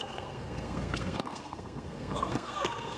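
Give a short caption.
Tennis rally.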